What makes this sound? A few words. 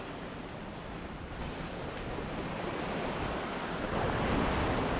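surf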